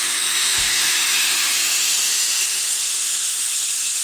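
Plasma cutter hissing steadily as its arc and air jet cut through 3/8-inch steel bar, a thickness the owners think is at or past the edge of the cutter's capacity.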